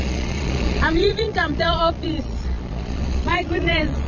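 A woman's high voice in short, wordless-sounding utterances, twice, over a steady low rumble of street noise.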